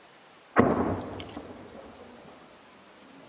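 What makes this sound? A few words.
explosion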